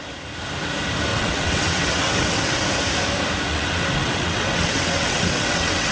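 Bottle depalletiser and line machinery running with a steady mechanical noise. A high hiss swells and fades every second or two over a faint steady whine, and the level rises over the first second or so.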